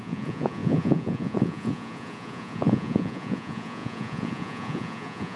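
Truck engine running steadily under irregular gusts of wind buffeting the microphone, with a faint steady whine.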